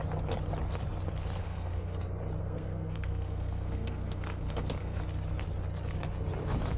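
Daihatsu Atrai kei van's 660cc turbocharged engine running steadily at low speed on a dirt trail, with scattered clicks and crackles from the tyres rolling over dry leaves and twigs.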